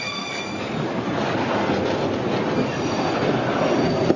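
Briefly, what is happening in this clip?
Long freight train of covered hopper wagons rolling steadily past, its wheels running loudly on the rails. A few brief high-pitched wheel squeals cut in.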